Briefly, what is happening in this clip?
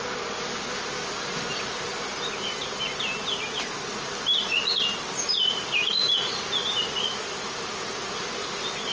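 Steady hum of a honeybee colony flying at the hive entrances.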